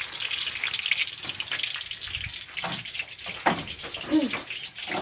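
Plantain slices frying in hot oil in a wok over a wood fire: a steady sizzling hiss with fine crackles.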